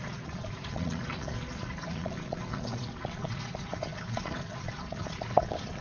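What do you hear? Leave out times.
Water trickling and dripping.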